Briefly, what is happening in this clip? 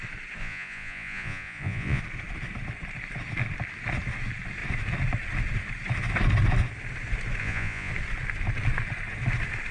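Mountain bike riding down a rough trail: a steady rumble and rattle from the tyres and frame over the ground, with a constant high hiss.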